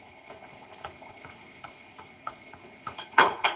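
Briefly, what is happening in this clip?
Thick tomato-based pea and potato stew bubbling in a steel pot with many small pops, while diced potatoes are stirred in with a wooden spoon.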